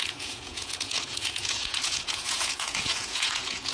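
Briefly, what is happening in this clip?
Plastic bubble wrap crinkling and rustling in the hands as a circuit board is unwrapped, with dense, irregular crackles throughout.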